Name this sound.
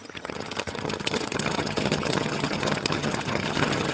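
firework fountain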